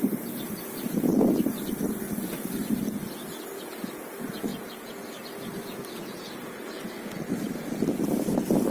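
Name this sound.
wind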